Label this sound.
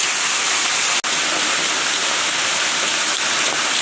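waterfall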